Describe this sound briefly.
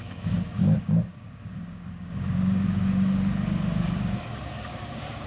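Heavy diesel engines running: a Komatsu PC160 hydraulic excavator working and a dump truck.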